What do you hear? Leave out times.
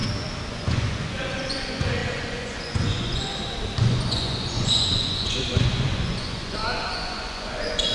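A basketball being dribbled on a hardwood gym floor.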